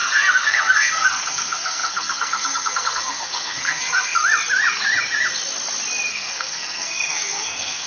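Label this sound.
bird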